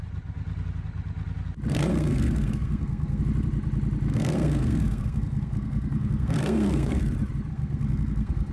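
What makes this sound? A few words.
motorcycle engine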